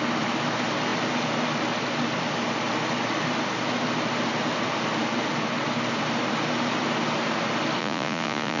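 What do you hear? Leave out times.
Steady machine hum with an even hiss, unchanging throughout, as from a running motor or fan.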